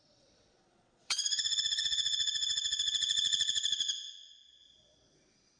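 Common flameback woodpecker giving a loud, rapid rattling trill of about ten notes a second. It starts abruptly a little over a second in, lasts nearly three seconds, then fades away.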